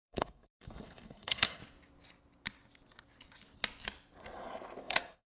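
A run of sharp clicks and snips mixed with short rustling noises, in several separate bursts, stopping dead about a second before the end.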